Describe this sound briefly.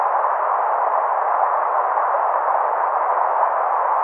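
Steady rushing noise of a fast-flowing river, muffled, with no highs or deep lows, and even throughout.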